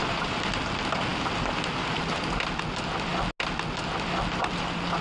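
Hail and heavy rain pelting a vehicle's roof and windshield, heard from inside the cab: a steady hiss of rain with many sharp separate hailstone hits. The sound drops out for an instant a little past the middle.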